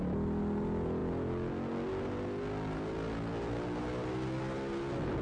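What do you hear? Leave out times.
Motorcycle engine and exhaust running at steady cruising speed through a road tunnel.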